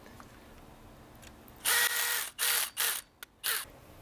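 Electric screwdriver running in four short bursts, starting about two seconds in, driving a screw into the printed blaster body.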